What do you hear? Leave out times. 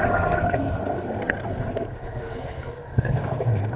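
Underwater diver's breathing gear.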